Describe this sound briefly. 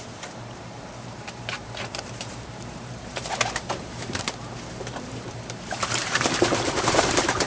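Old German Owl pigeons cooing while bathing in a shallow tub of water, with repeated bursts of wings flapping and splashing in the water.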